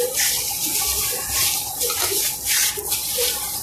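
A hand in a plastic glove squeezing and mashing a moist mixture of shredded chicken and boiled potato on a plate: soft, wet squelching strokes, repeated irregularly.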